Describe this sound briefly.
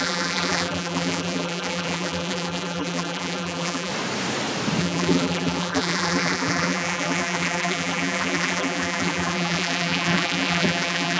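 Waterfall rushing steadily as it plunges down a rock face into a pool below, heard from the top of the falls.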